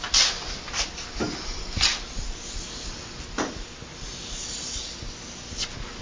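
Chalk scratching on a blackboard as a sketch is drawn: a handful of short, quiet strokes spread out, with one longer, fainter scratch a little past the middle.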